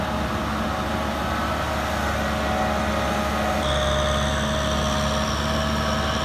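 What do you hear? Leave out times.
Farm tractor engines running steadily while working a flooded rice paddy.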